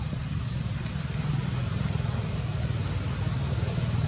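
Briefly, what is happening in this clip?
Steady high-pitched drone of insects.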